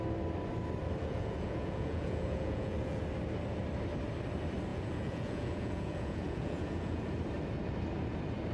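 Heavy freight train running past: diesel locomotives and a long string of ore wagons, a dense, steady rumble and rattle.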